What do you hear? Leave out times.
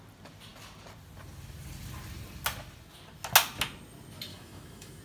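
Portable gas stove being lit.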